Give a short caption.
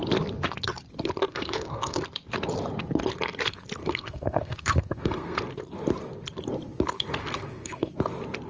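Close-miked chewing of soft gummy candies: a steady run of sticky smacking mouth sounds made of many short, irregular clicks.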